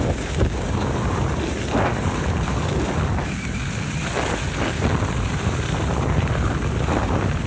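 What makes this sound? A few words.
wind noise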